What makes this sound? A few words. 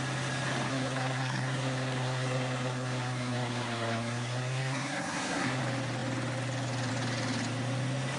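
wood chipper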